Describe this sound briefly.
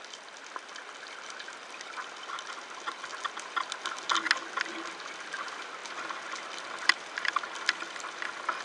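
Underwater sound through a diving camera.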